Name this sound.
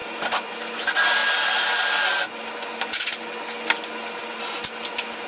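cordless drill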